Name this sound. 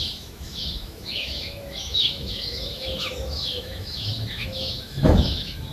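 bird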